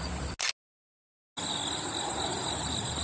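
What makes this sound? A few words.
insects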